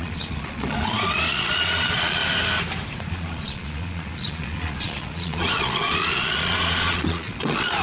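Electric motor and gearbox of a battery-powered ride-on toy car whirring as it drives, with a whine that rises as it gets going, twice. A sharp loud knock near the end.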